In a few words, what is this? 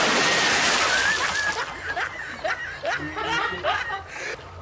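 water splash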